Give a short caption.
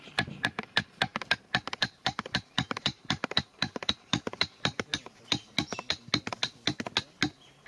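Hammer tapping a rod to pack composition into the paper tubes of spinner firecrackers.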